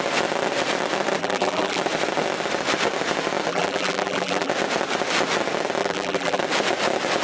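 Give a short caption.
Daylight fireworks display: an unbroken barrage of bursting shells and firecrackers, a dense rapid crackle and banging at a steady loudness, with a few sharper cracks standing out.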